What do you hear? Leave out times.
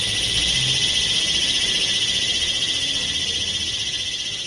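Insect chorus.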